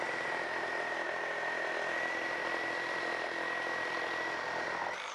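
Milwaukee M18 Super Sawzall cordless reciprocating saw cutting through a 4x6 wooden post with orbital action on, the motor holding a steady high whine over the rasp of the blade. It stops near the end as the cut finishes.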